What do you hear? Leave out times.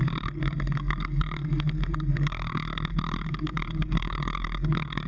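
Loud, steady drone of a vehicle driving on a snow-packed winter road: engine, tyre and wind noise running continuously.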